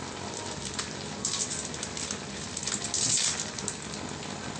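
Mixed vegetables sizzling and crackling in a hot wok, with louder spells of crackling about one and a half seconds in and again just after three seconds.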